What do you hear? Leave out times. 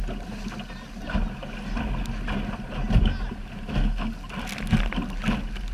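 Optimist dinghy's hull slapping into chop.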